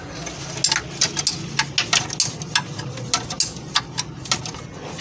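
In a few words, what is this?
wrench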